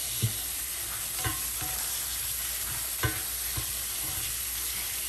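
Cold tap water running over cooked penne pasta in a strainer, a steady hiss, with a few light knocks about half a second, a second and a half and three seconds in.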